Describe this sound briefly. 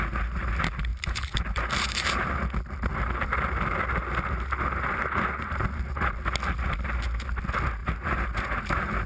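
Wind rushing over a ski-boot-mounted action camera's microphone during a fast downhill run, with the skis scraping and hissing on the snow.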